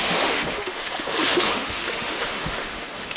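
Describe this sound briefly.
Water sloshing and splashing around an angler wading in a shallow river's current while holding a landing net in the water, with a few louder splashes.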